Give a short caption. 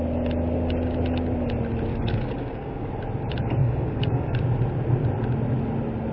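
Suzuki Wagon R (MH23S) with its 660 cc three-cylinder engine, heard from inside the cabin while driving a winding climb: a steady mix of engine and road noise.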